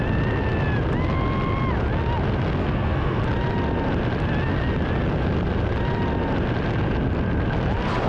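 Loud, steady rush of freefall wind buffeting the camera microphone during a tandem skydive. A woman's high-pitched cries rise and fall through the noise several times.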